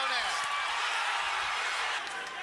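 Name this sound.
crowd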